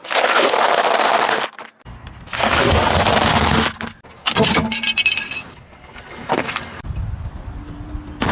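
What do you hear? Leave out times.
A car tyre rolling over and crushing a series of brittle things: a wrapped candy bar, a hard plastic piece that cracks apart, and a row of dry rusks crunching.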